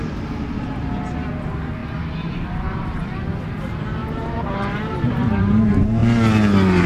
British Motorcycle Grand Prix 2003 ... Practice ... part one ... mixture of 990s and two strokes ...